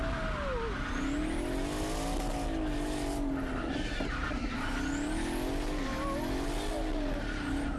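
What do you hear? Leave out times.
Twin-turbo 5.3-litre V8 of a Corvette C6 drift car being driven hard through a drift run.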